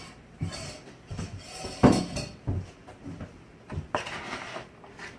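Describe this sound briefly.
Kitchen dishes and utensils clattering as an emptied stainless steel mixing bowl is handled and set down.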